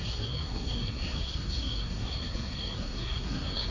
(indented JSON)
{
  "title": "中科西區水塔, Xitun Dist., Taichung City - Subtle whine",
  "date": "2017-10-09 19:27:00",
  "description": "Subtle whine, Traffic sound, Binaural recordings, Sony PCM D100+ Soundman OKM II",
  "latitude": "24.20",
  "longitude": "120.60",
  "altitude": "243",
  "timezone": "Asia/Taipei"
}